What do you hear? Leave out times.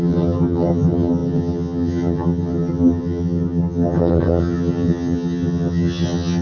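Road noise from riding along in a moving vehicle: engine and tyre noise under uneven wind rumble buffeting the microphone.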